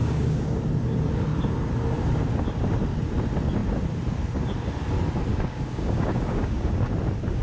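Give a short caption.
Motorboat running fast across open water: the engine drone mixed with wind buffeting the microphone and the hull slapping and splashing through the water.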